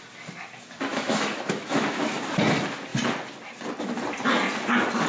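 Puppies play-fighting on a tile floor: scuffling and rustling in bursts, with one sharp knock about two seconds in.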